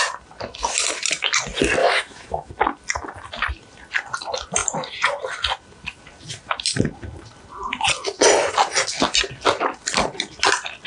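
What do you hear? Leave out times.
Close-miked eating: a person chewing and crunching mouthfuls of spicy green onion kimchi (pa-kimchi) and rice, with crisp bites and wet mouth sounds coming in quick, irregular succession.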